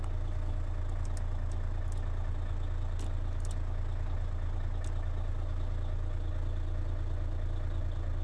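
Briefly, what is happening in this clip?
Mercedes-Benz Actros 1843's V6 diesel engine idling steadily, warming up after its first start, with a deep, even hum.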